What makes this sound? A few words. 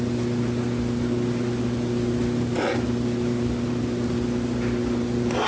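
piping bag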